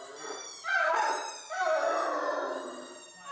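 Ten-month-old Great Dane puppy howling in long, wavering howls, set off by a favourite toy that reliably makes him howl. Fresh, louder howls start about a second and a half and one and a half seconds in.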